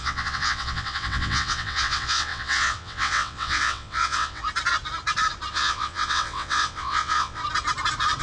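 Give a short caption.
A pair of Egyptian geese calling back and forth without pause, a fast, harsh run of honks and cackles.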